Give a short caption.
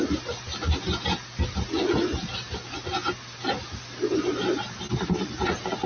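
Paintbrush brushing and dabbing paint onto a box, a run of soft scratchy strokes and taps.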